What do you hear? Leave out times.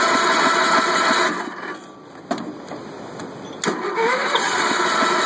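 Massey Ferguson 14 garden tractor's engine cranked by its electric starter on a cold start: a click.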